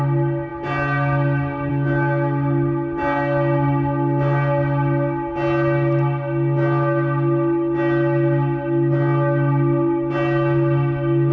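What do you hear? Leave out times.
Church bells ringing in a tower.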